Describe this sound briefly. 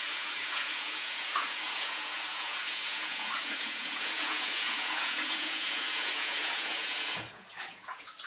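Kitchen mixer tap running into a stainless steel sink of soaking fabric.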